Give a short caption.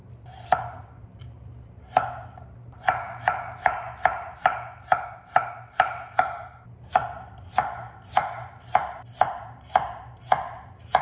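Kitchen knife chopping vegetables on a wooden cutting board.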